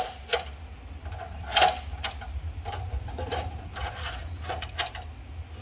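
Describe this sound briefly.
Folding sawhorses being opened and set down: a string of sharp clicks and clacks as the legs snap open and lock.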